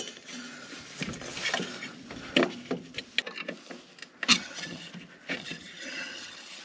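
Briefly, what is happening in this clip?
Irregular clicks, knocks and light metallic clinks as an LED headlight lamp is pushed into its metal headlight housing, turned to seat it, and handled with a screwdriver.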